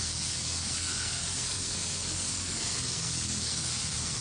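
Steady outdoor background noise: a constant low hum under an even hiss, with no distinct events.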